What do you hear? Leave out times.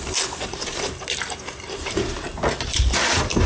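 Close-up eating sounds of two people eating rice with sambal by hand: wet chewing and mouth sounds, and fingers gathering sticky rice across a metal tray, with many small irregular clicks.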